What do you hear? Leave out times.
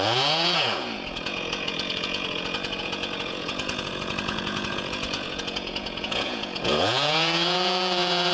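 Small chainsaw with a short bar idling with a rapid, even chatter, and revved to full throttle again and again. Each burst rises in pitch, holds and falls back.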